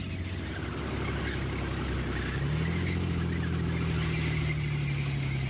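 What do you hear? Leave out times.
Challenger main battle tank's V12 diesel engine working hard as the tank drives on a dirt arena. The engine note rises and falls several times as it speeds up and slows, over the rattle of its tracks.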